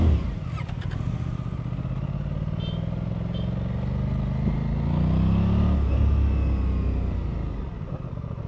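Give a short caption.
Aprilia RS 660's 659 cc parallel-twin engine through its stock exhaust, heard onboard while riding.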